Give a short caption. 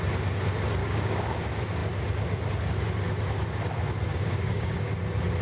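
Diesel locomotives at the head of a CSX freight train approaching and drawing alongside, their engines running with a steady low hum and steel wheels rolling on the rails.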